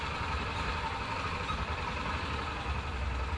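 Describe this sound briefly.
Motorcycle running at low speed, heard from a camera mounted on the moving bike: a steady low engine drone with an even hiss over it.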